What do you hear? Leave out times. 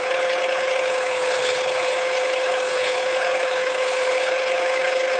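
Wood lathe motor running steadily with a loud, even hum while a wooden spindle turns.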